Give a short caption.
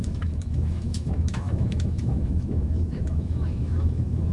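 JR West 485 series electric limited-express train running, heard from the driver's cab: a steady low rumble of the motors and wheels on the rails. Several sharp clicks stand out as the wheels cross rail joints and points.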